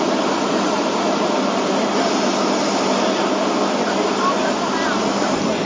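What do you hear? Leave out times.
Jet aircraft turbine running on an airfield ramp: a steady high whine over a broad roar.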